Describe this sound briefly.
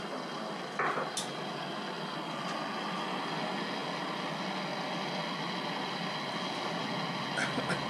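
Handheld gas torch burning with a steady hiss of flame while it heats copper pipe fittings for soldering. A few sharp knocks cut in.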